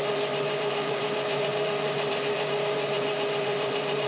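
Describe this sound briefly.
WM210V benchtop metal lathe running steadily with a constant whine, its carriage driving a cutting tool along a spline groove in a steel half-shaft.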